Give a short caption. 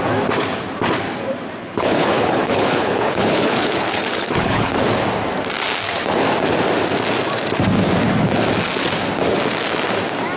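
Fireworks display.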